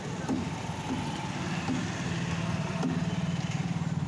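A screwdriver clicking and knocking a few times against an e-rickshaw's plastic handlebar switch housing, over a steady, fast-pulsing engine drone that grows stronger about two seconds in.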